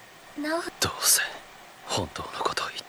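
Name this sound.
voice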